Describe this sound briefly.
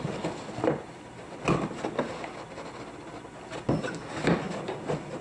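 Handling noise from unpacking a cardboard box with a moulded pulp insert: irregular knocks, scrapes and rustles as the metal detector's shaft sections are worked loose from the tray.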